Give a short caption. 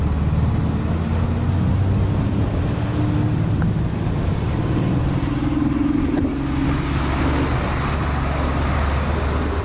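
Royal Enfield motorcycle engine running under way down a mountain road, with wind rushing over the camera microphone.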